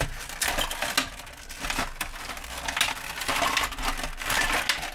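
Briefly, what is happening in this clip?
Thin clear plastic clamshell tray of a toy package being flexed and pried apart by hand. It crackles and clicks over and over, with small plastic accessories knocking inside it.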